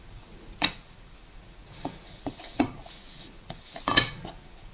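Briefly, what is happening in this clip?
Plastic set square being set down and slid across drawing paper, with scattered sharp clicks as it is repositioned and a few pencil strokes along its edge.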